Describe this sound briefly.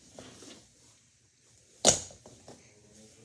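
A few sharp knocks and thuds from objects being handled and set down.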